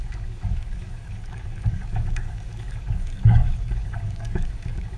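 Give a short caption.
Muffled low rumble of a Hobie pedal kayak underway on bay water, heard through a waterproof camera housing.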